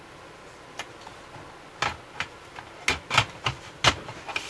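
Plastic bottom cover of a Dell Inspiron 15 3000 laptop being pressed back onto the chassis, its edges and clips giving a series of short, irregular clicks and taps, most of them from about two seconds in.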